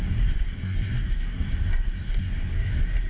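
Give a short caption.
Snowmobile engine running steadily as the sled travels at speed.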